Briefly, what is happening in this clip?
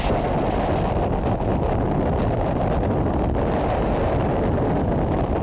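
Steady rush of the freefall airstream buffeting the camera's microphone during a tandem skydive, loud and even throughout.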